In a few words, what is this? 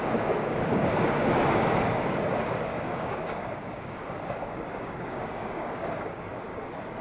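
waves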